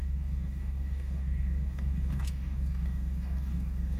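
2002 Chevrolet Camaro Z28's LS1 5.7-litre V8 idling steadily shortly after a cold start, heard from inside the cabin, with a couple of faint clicks.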